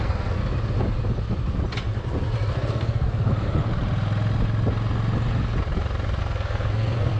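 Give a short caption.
Motorcycle engine running steadily while riding along a rough dirt track, its note dipping and picking up again a few times, under a steady hiss of wind and road noise.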